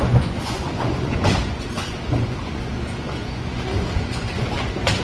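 Brunswick A-2 pinsetter running through its cycle after the first ball: a steady mechanical rumble with a few scattered clicks and clanks as it lifts the standing pin off the deck. The machine runs very quietly.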